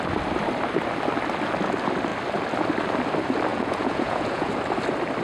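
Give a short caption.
Shallow flash-flood water rushing down a street in a steady hiss, the runoff from a thunderstorm pouring off the desert watershed.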